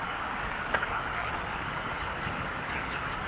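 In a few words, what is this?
bird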